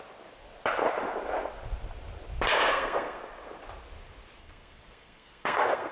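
A few rifle shots on an outdoor range, each a sharp crack that dies away over about a second. The loudest comes about two and a half seconds in, and two more come close together near the end.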